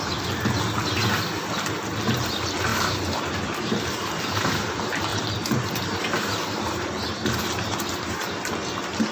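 Chicken karahi bubbling and sizzling in a wok as its tomato juices cook down, stirred with a wooden spatula, with a few sharp knocks of the spatula against the pan.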